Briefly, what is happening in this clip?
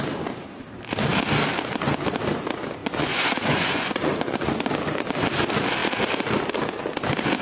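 Fireworks display.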